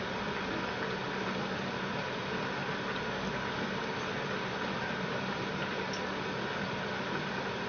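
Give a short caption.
Steady hum and hiss of the stove running under a pot of tteokbokki left to simmer, with a few faint ticks from the bubbling sauce.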